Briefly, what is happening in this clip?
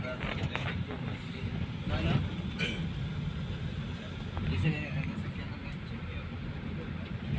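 Road and engine noise inside a moving passenger van's cabin, a steady low rumble, with passengers talking in the background.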